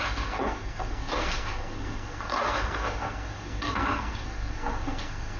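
Chef's knife knocking on a chopping board as spring onions are sliced on the slant, a handful of separate knocks spaced irregularly, mostly a second or so apart.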